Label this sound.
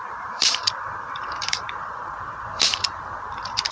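CO2 revolver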